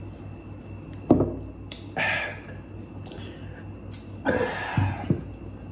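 Mouth and breath sounds of two men drinking water from glass jars: a gulp about one and a half seconds in, then two loud breathy exhales, with a small click near the end.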